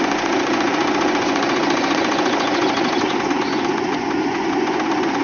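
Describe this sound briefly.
Stuart Score model steam engine running steadily under steam, a continuous fast mechanical beat.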